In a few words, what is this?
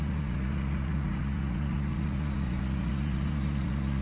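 insects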